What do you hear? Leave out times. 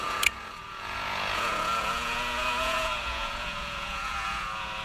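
Off-road vehicle engine being ridden hard, its revs rising and falling again and again, with wind rumbling on the microphone.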